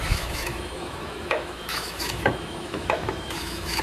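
Wooden-bodied hand plane being pushed in short, repeated strokes along a thin walnut strip, its blade scraping off shavings about twice a second.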